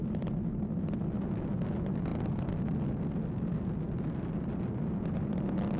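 Atlas V rocket's RD-180 first-stage engine heard during ascent, under a minute into flight: a steady, even low rumble.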